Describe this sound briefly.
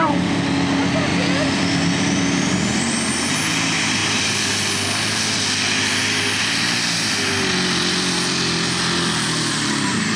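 Super Stock pulling tractor's multi-turbocharged diesel engine at full power on a pull.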